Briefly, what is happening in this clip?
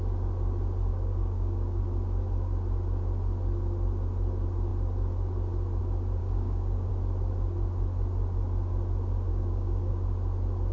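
Steady low rumble of an idling engine with a fast, even throb.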